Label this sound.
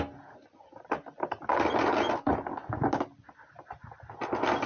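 vacuum cleaner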